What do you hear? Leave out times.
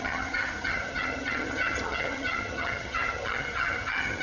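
Wild turkeys calling.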